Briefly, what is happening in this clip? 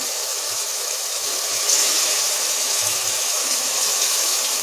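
Vegetables and spice masala sizzling in oil in an aluminium pressure cooker, a steady high hiss; the vegetables are cooked down with the oil risen to the top.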